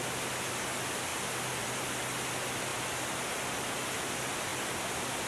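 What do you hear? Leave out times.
Steady rush of wind noise on an onboard camera of a Formula One class racing plane flying at about 220 mph, with a low steady engine drone underneath; it stays even throughout.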